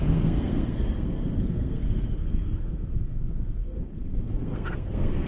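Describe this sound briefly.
Airflow buffeting the microphone of a handheld camera during a tandem paraglider flight.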